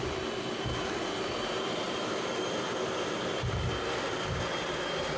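iRobot Roomba i7+ robot vacuum running over a tile floor as it picks up Orbeez water beads: a steady motor whir with a thin high whine. A few low thumps come through, one about half a second in and two more between three and a half and four and a half seconds in.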